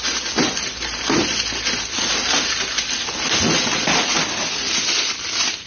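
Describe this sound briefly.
Crinkly plastic wrapping and a cardboard box rustling as a wrapped round part is pulled out of the parcel.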